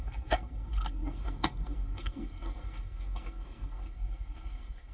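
A person chewing a mouthful of food close to the microphone: soft, irregular mouth clicks, a couple of them sharper about half a second and one and a half seconds in.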